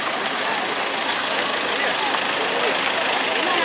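Steady hubbub of a crowd, many voices overlapping in the background with no single speaker standing out.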